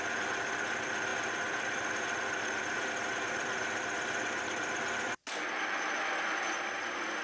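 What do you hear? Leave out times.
Metal parts clinking and knocking as a workpiece is handled and clamped in a milling vise.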